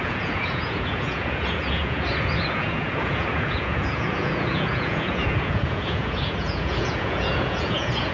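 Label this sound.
road traffic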